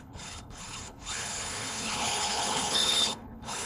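Craftsman V20 cordless drill driving a 2-inch screw into soft wood on its lowest clutch and speed settings, so it turns slow and smooth. It gives a few short trigger pulses, then a steady run whose whine rises in pitch, stops briefly, and starts again near the end.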